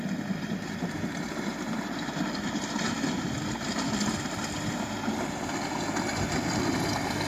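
Farm tractor's diesel engine running as the tractor is driven in circles over loose dirt. It gets louder as the tractor comes closer near the end.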